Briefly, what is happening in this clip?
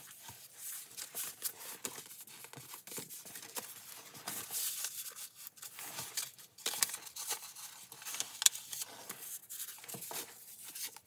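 Paper pages of a handmade junk journal being turned and handled: many short, irregular rustles and flicks of paper, with tags and inserts slid out of pockets.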